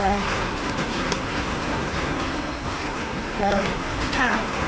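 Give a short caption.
Steady heavy hurricane rain falling on pavement and yard.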